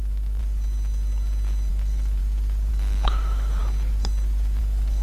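Steady low electrical hum and faint hiss of background noise, with a thin high whine that comes and goes. A brief faint sound comes a little over halfway through, with a single tick about a second later.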